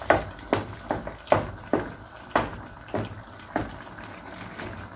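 Wooden spoon stirring chunks of mutton and soft tomatoes through broth in a karahi, with irregular wet knocks and scrapes roughly every half second.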